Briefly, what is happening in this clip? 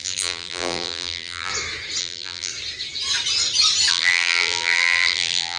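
White cockatoo squawking, with pitched calls that slide up and down, repeated several times.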